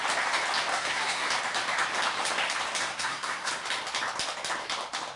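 Audience applause: many hands clapping at once, easing off near the end.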